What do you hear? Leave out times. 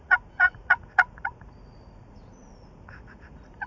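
Two runs of loud turkey yelps.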